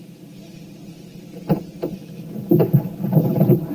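A run of knocks and thumps from people scrambling hurriedly into a car, starting with two sharp knocks about two seconds in and growing busier near the end, over a low steady hum.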